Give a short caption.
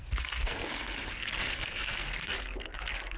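High-flow whitewater rapids rushing and splashing over a kayak, with foam washing over the GoPro so the water crashes right on the microphone, heard through the camera's waterproof housing.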